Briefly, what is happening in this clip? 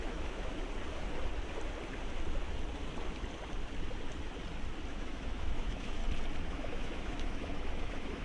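Shallow, rocky forest stream, its water running steadily over and between stones in small riffles.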